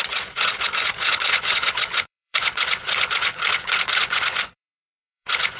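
Typewriter keys striking in quick runs of sharp clacks, three runs broken by short silent pauses, one about two seconds in and one about four and a half seconds in.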